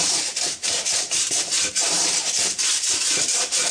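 Emery cloth strip pulled back and forth around a copper pipe in a shoeshine motion, a rasping scrub at about three strokes a second, buffing out hairline scratches in the pipe.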